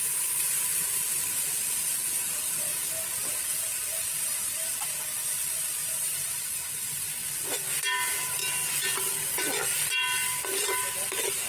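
Chopped tomatoes, onions and chillies sizzling as they fry in a metal pot. From about seven and a half seconds in, a steel ladle stirs and knocks against the pot a dozen or so times, each knock ringing.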